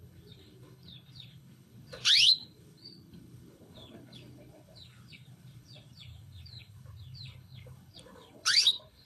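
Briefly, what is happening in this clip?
Female canary calling to males. A couple of short double chirps come first.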